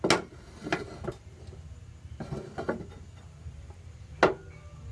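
A nonstick frying pan knocking against the gas stove's grate as it is tilted and shifted to swirl the heating oil: half a dozen short knocks and clinks, the loudest about four and a half seconds in, over a low steady rumble.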